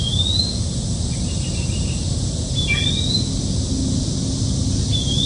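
Steady low outdoor rumble with a bird's short rising whistled note, repeated three times about every two and a half seconds.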